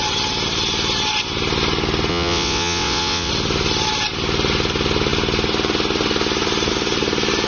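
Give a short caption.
A homemade table circular saw, its large blade driven by a stationary engine, running steadily while cutting waru (sea hibiscus) planks. The engine drone carries on throughout.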